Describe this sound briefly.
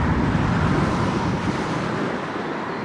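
Airbus A320 jet engines running at taxi power as the airliner turns toward the listener.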